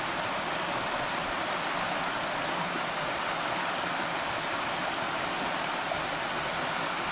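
Mountain river rushing steadily over rocks.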